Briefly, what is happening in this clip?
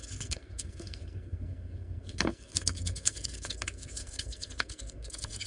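A brush scrubbing weathering powder onto a plastic model tank: irregular dry scratching with many small clicks and taps.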